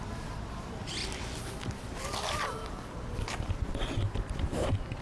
Soundscapes > Urban
20251118 Lanzarote MiaRosalia
Ambience, SoundMap, Urban